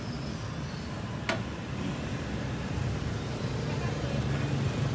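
Steady street traffic noise, a low rumble of passing motorbikes and cars. There is one sharp click or knock about one and a half seconds in.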